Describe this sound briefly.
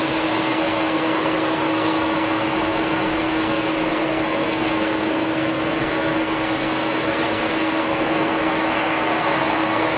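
Twin GEnx jet engines of a Japan Airlines Boeing 787-8 running at taxi power as it lines up for takeoff: a steady engine noise with a held low hum and a faint high whine, not spooling up.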